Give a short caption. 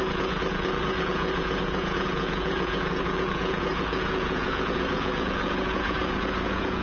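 50 hp Mercury two-stroke outboard with Thunderbolt ignition running steadily on flushing muffs, out of the water, shortly after a key start. It holds one even speed throughout, with no revving.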